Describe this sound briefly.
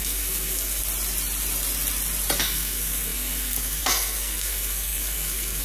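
Chicken and beef sizzling steadily on an electric tabletop grill plate, with a few sharp clicks of metal tongs and chopsticks.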